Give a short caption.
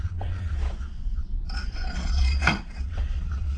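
Bench vice being wound tight with a pipe over its handle, pressing a ball bearing into a copper coin: the screw and jaws creak and rasp under heavy load, with scattered clicks.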